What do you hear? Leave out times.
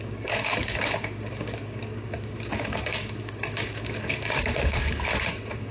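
Action-figure packaging being opened and handled: irregular crinkling and clicking of the box and its insert, with a few dull bumps.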